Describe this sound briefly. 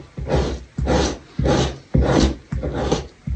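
A knife scraping fat and flesh off a beaver hide stretched over a wooden fleshing beam, in a dozen or so short, quick, repeated strokes.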